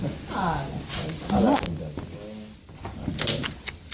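A man speaking Romanian in short, hesitant fragments, with a few sharp clicks in between.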